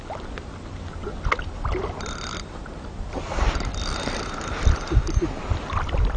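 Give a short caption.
Soft, irregular water splashing and sloshing as a hooked carp is led in close through shallow river water, with a few low rumbles on the microphone.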